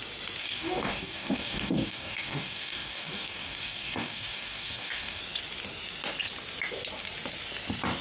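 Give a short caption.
Fresh anchovies pan-frying in oil, a steady high sizzle with scattered pops and clicks as more fish are laid into the hot pan.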